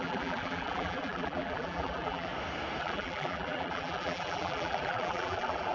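Airliner engines running with a steady rushing noise, growing a little louder about four and a half seconds in.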